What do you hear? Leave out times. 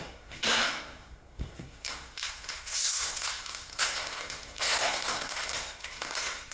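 Trading card pack wrapper crinkling and cards being flicked through and slid against each other by hand.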